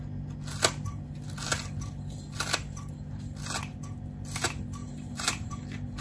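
Kitchen scissors snipping through a Japanese long green onion (negi), a crisp cut about once a second.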